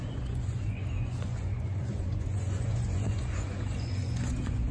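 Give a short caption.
Rustling and scuffing of a person working bent over in a narrow dirt hole, over a steady low hum.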